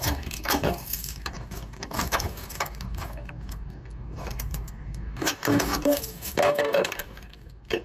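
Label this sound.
keys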